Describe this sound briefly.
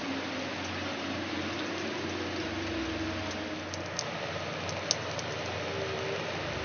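Rain falling steadily, a constant hiss.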